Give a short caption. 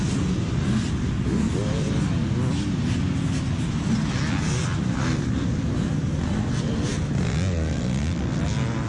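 Several dirt bike engines running and revving on the track together, their pitches rising and falling as riders accelerate over the jumps.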